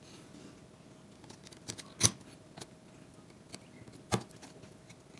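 Mostly near silence, broken by a few faint, sharp clicks and taps as small hexagonal screw sockets are handled and pressed into the hex holes of a 3D-printed plastic frame. The sharpest click comes about two seconds in, and another about four and a half seconds in.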